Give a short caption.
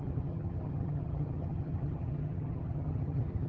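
Steady road noise inside a moving car's cabin: a low rumble of tyres and engine.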